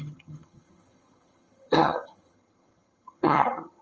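A man coughing twice into a microphone, about two seconds in and again near the end.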